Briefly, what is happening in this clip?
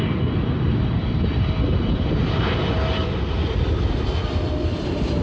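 Boeing 777 jet on final approach passing low overhead.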